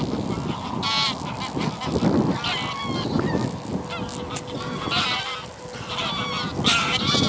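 A flock of wild geese calling in flight as they come in over decoys: many overlapping honks in repeated bursts, with a brief lull a little past the middle.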